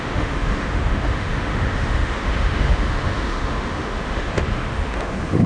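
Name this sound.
road traffic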